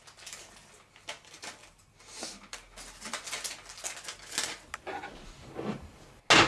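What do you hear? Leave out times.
A claw hammer driving a nail into a wooden board: three loud blows, a short pause.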